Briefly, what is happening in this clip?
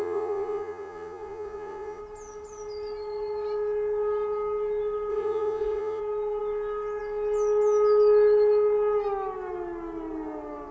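Electromechanical E57 civil-defence siren sounding a test alarm.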